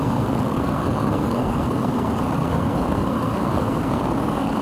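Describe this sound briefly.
Freight train of loaded open coal wagons rolling past close by: a steady, loud rolling noise of steel wheels on rail.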